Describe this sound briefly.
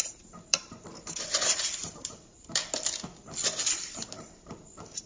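Flat wooden spatula stirring in an aluminium pressure cooker, scraping and knocking against the metal sides in several short, uneven bouts.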